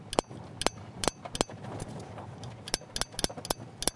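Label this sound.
hammer and punch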